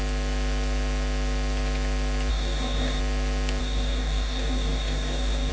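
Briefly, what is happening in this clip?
Steady electrical mains hum with a ladder of overtones, picked up by the recording microphone. A few sharp clicks, some in quick pairs, come from keys being struck as numbers are typed into the spreadsheet.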